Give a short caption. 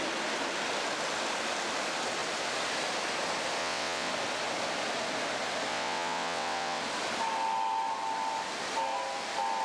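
O gauge electric toy train running on the layout's metal track, a steady hissing rumble of wheels and motor.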